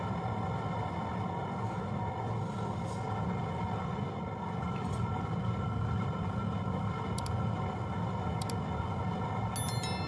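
Domestic electric flour mill (atta chakki) running steadily with an even motor hum, with a few light ticks and a brief cluster of clicks near the end.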